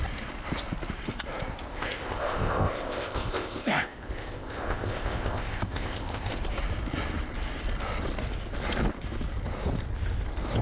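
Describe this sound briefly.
Electric mountain bike ridden over a bumpy trail: a constant low tyre rumble with many small knocks and rattles from the bike.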